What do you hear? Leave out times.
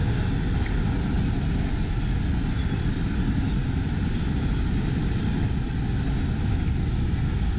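Freight train of multilevel autorack cars rolling past close by: a steady noise of steel wheels on rail.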